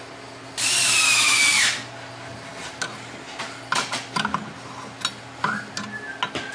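Ski-Doo belt deflection adjustment tool clicking and clinking against the secondary clutch's helix adjuster as it is worked by hand: scattered light metal clicks. About half a second in comes a louder steady whirring rush that lasts about a second.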